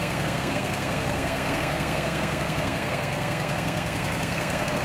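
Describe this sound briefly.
MWM diesel generator engine running under a salt-water load bank.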